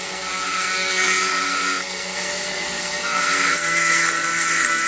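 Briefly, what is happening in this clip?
Jeweller's flexible-shaft rotary tool with a ball burr running with a steady whine while carving sterling silver. It has three spells of louder, higher-pitched cutting as the burr works the metal, the last one the longest.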